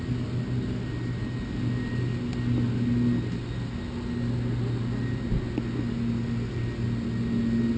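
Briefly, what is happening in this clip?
Wasps buzzing close to the nest, a low wavering drone that swells and fades as they fly past, muffled.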